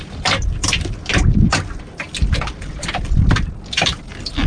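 A string of irregular sharp knocks and swishes over a low rumble as a fishing handline is hauled in by hand on a wooden outrigger boat, the line and hands working against the boat's wooden rail.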